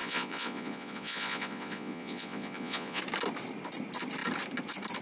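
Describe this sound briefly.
Small metal bolts clinking and clicking as they are handled and started by hand into a new water pump on a Toyota 2ZZ-GE engine: light, irregular metallic ticks.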